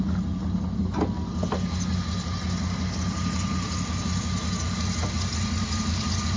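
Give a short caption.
2000 Dodge Dakota R/T's 5.9-litre V8 idling, heard close up in the open engine bay, with a steady high whine over the engine.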